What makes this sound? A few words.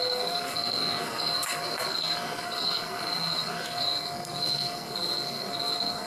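insect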